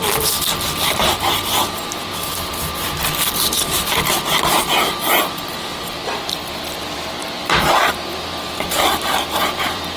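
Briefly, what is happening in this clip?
A knife sawing through smoked picanha.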